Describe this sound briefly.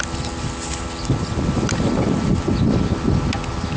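Wind buffeting the microphone as an uneven low rumble.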